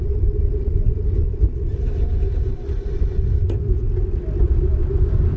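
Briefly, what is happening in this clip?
Bicycle rolling along an asphalt path at speed: a steady hum from the tyre on the tarmac over a constant low rumble of wind buffeting the microphone.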